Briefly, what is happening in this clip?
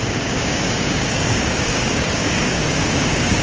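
Water rushing loudly and steadily where the San Gabriel Dam's outlet jet plunges into the flood-swollen river.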